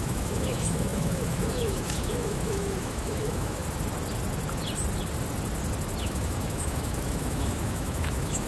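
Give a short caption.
Natural field ambience: insects making a steady high chirring.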